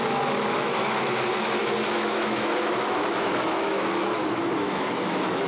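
A pack of dirt-track stock cars racing together, several engines running at once in a loud, steady drone of overlapping engine notes.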